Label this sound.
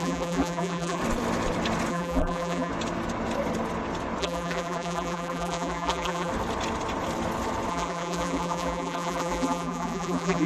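oil expeller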